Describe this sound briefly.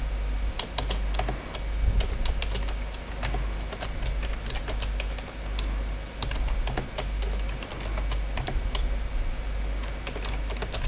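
Typing on a computer keyboard: irregular runs of quick key clicks, with a low steady hum underneath.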